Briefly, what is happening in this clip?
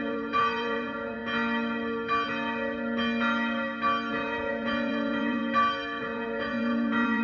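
Two swinging church bells of a small chapel ringing together.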